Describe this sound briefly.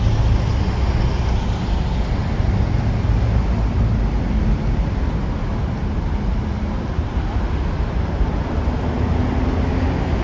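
Road traffic: a steady rumble of passing vehicles.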